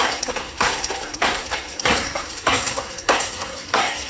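Roundhouse kicks slamming into a long heavy punching bag in a fast series: seven hard thuds, about one every two-thirds of a second, each echoing briefly in the room.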